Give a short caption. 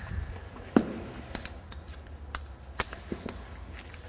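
Metal snap hooks at the ends of a resistance tube clinking and rattling as the handles are unclipped and fabric straps clipped on, with about half a dozen separate clicks and small knocks.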